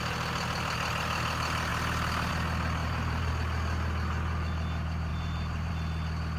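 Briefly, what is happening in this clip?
1999 Dodge Ram 3500's 5.9L Cummins turbo-diesel inline-six idling steadily through its Banks exhaust.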